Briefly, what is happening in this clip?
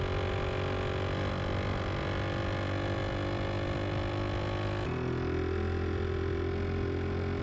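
Small trail motorbike's engine running steadily under way.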